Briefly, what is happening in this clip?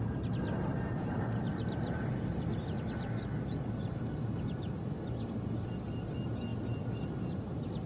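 Ducklings peeping.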